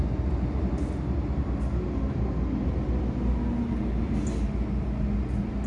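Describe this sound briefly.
MTR M-Train electric multiple unit slowing along a station platform and stopping, heard from inside the car: a steady rumble of wheels and traction motors with a low hum.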